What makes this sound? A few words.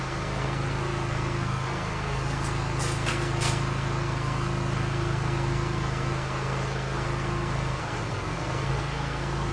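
machine hum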